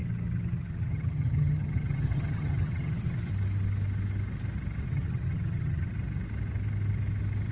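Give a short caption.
Kubota DC70 combine harvester's diesel engine running steadily under harvesting load.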